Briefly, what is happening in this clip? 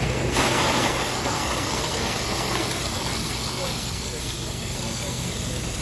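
Two-inch handlines with 1 1/16-inch solid bore tips flowing water at about 250 gallons a minute each, making a steady rushing hiss over the low, steady drone of the pumping engine.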